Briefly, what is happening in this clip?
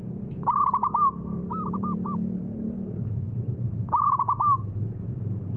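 Zebra dove (perkutut) cooing.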